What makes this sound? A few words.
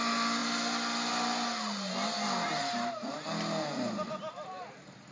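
van burnout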